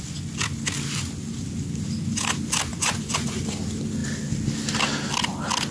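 Knife blade scraping and trimming a freshly picked bolete mushroom held in the hand: a series of short, faint scrapes, several in quick succession a little past the middle and a few more near the end.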